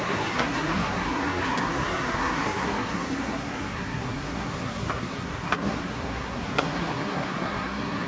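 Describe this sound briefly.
Diesel engine of a Daewoo crawler excavator running steadily under load as it digs soil, with a few short knocks.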